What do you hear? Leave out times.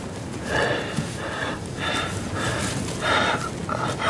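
A man breathing hard and fast, about seven ragged breaths in quick succession.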